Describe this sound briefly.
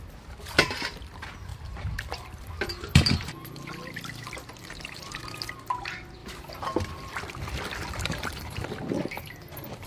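Water poured from a jug into an aluminium mixing bowl of mashed fruit, trickling and splashing, with a wooden spoon knocking and scraping against the bowl now and then.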